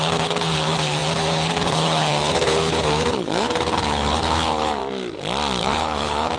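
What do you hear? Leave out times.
Dirt bike engine revving hard on a steep hill climb, its revs rising and dropping again and again as the rear wheel digs for grip.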